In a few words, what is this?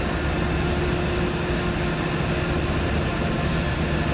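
train horn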